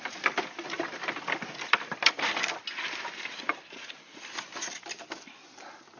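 Scrap wood boards knocking and clattering underfoot as a person climbs a loose pile of lumber, a quick irregular string of knocks that thins out in the second half.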